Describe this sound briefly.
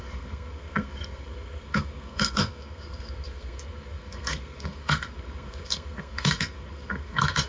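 Small cutters snipping the metal reinforcing mesh that sticks out of a plastic weld.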